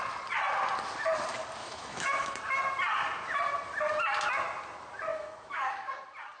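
Hunting hounds barking and baying, a run of short barks coming about one or two a second, which stops shortly before the end.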